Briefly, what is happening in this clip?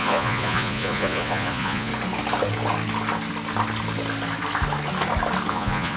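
Eggplant pieces deep-frying in very hot mustard oil in a kadai: a dense, steady sizzle full of fine crackles and pops.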